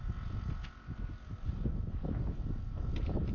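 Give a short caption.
Pneumatic nailer firing nails through OSB subfloor panels into timber floor joists.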